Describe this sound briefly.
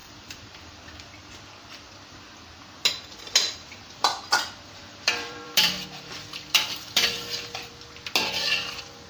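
A metal spatula knocking and scraping against a metal wok while fish ball slices are stirred in broth, the wok ringing after each strike.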